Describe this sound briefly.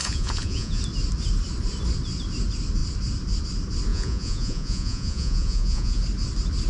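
Steady high chirring of crickets over a low background rumble, broken by a few sharp clicks and two short rattles from a fishing reel being handled and wound in.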